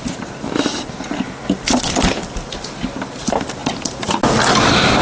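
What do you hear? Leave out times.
Plastic clicks and snaps from a transforming toy robot's jointed parts being handled.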